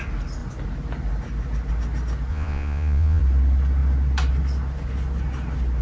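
Coloured pencil scratching lightly on paper as lines are drawn, with a small click about four and a half seconds in and a low hum underneath.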